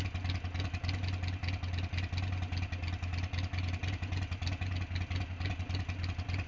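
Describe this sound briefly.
Harley-Davidson V-twin motorcycle engine idling steadily.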